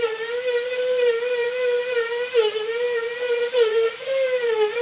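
Marathon micro motor handpiece running with a small rotary bit cutting feather strokes into carved wood: a steady high whine that wavers slightly in pitch.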